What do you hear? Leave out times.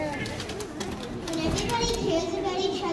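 Many children's voices chattering and calling out at once.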